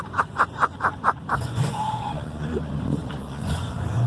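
1970 Dodge Coronet R/T at the tail of a burnout: a quick run of sharp chirps, about five a second, for the first second and a half, then the big-block V8 keeps running at low revs with a steady note.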